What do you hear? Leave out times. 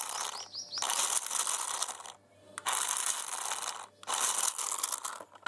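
Toy remote-control car's small electric motor and plastic gearbox buzzing in short bursts, starting and stopping about a dozen times as the car is driven with its remote.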